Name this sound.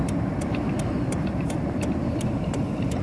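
car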